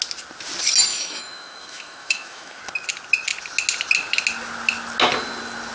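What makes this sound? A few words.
ratchet wrench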